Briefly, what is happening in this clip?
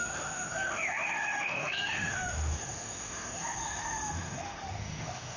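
Roosters crowing again and again over chirping and trilling songbirds, with a steady high insect buzz behind them.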